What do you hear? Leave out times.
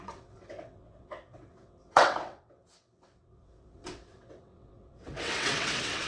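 Household objects being handled and set down on a wooden dresser.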